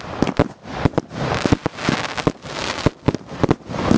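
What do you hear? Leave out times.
Fireworks going off at close range.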